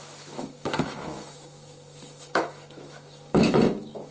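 Bread dough being turned out of a plastic mixing bowl onto a kitchen worktop: a few light knocks and handling sounds, then a louder thud about three and a half seconds in.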